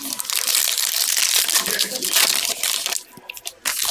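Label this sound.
card pack wrapper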